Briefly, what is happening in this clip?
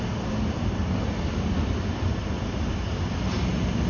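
London Underground 1972 Stock tube train moving slowly along the platform: a steady low motor hum.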